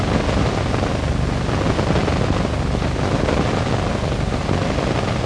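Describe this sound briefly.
Steady hiss and low electrical hum of an old film soundtrack.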